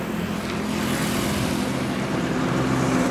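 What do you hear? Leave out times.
Road traffic.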